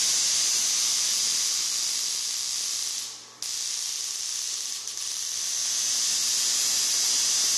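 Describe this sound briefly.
Homemade Tesla coil firing.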